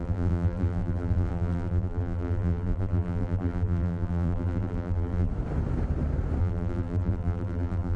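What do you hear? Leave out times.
Yamaha XT 660Z Ténéré's single-cylinder four-stroke engine running steadily at highway cruising speed, mixed with wind rushing over the microphone.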